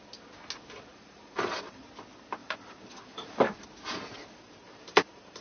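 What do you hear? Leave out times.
Scattered light clicks and taps of handling noise as a small brushless motor and its wires are fitted onto a tricopter's rear motor mount.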